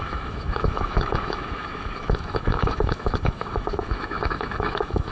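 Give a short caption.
Mountain bike riding fast over a rough gravel trail: tyres crunching on loose stones and the bike rattling and knocking over bumps in an irregular clatter.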